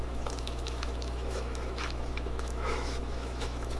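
A person biting into a sandwich on a bun and chewing it, with small scattered crunches and mouth clicks over a steady low hum.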